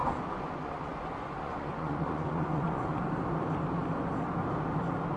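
Steady road and engine noise inside a moving car, heard through a dashcam, with a steady low hum and no sudden events.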